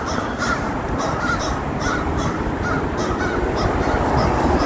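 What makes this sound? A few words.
crow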